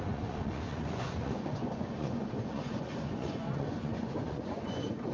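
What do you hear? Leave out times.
Express train's LHB passenger coach running at speed, heard from the open coach door: a steady rumble with wheel-on-rail clatter and rushing air.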